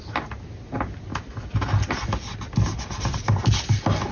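Hands handling paper planner pages and stickers on a wooden table: a run of light paper rubbing, scraping and soft taps, busier in the second half.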